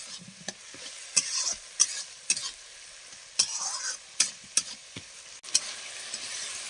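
Onion-tomato masala sizzling as it fries in oil in a metal kadai, while a steel spatula stirs it with sharp, irregular clinks and scrapes against the pan about twice a second. Near the end the scraping stops and only the steady sizzle is left.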